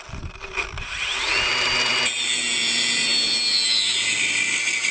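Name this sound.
angle grinder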